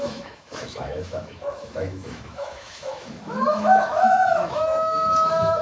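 A rooster crowing once, starting a little past halfway: a rising first part, then a long held note that breaks off near the end. Low voices murmur underneath.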